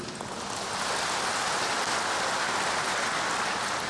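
Audience applauding, building to a peak about halfway and then dying down.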